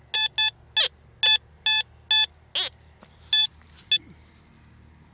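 Metal detector beeping as its search coil passes over a target: about ten short tones in quick succession, most at one steady pitch and a few sliding down, stopping a little over three and a half seconds in.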